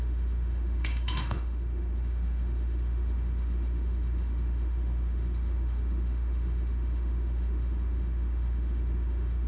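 Steady low background rumble, with a short metallic clink about a second in as the aluminum soft-plastic bait mold is handled; the sound cuts off suddenly near the end.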